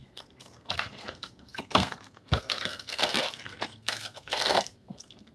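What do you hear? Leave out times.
Crinkly plastic inner wrapper of a box of taco shells being torn open and handled: irregular crackling and rustling that comes in bursts with short pauses between them.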